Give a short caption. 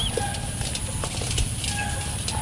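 Baby ducklings peeping in short, scattered high calls.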